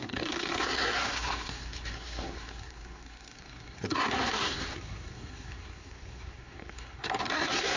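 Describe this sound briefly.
Plastic snow shovel scraping across a concrete driveway as snow is pushed off, in four separate passes.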